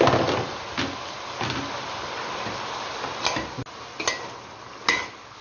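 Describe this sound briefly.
Diced vegetables in tomato paste sizzling in a stainless steel pot while a metal spoon stirs them, with repeated sharp clinks and scrapes of the spoon against the pot.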